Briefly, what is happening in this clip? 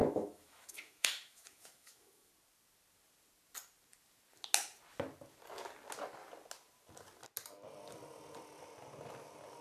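Clicks and knocks of small glass dishes and a jar as powdered sugar, butter and vanilla paste are tipped into a bowl.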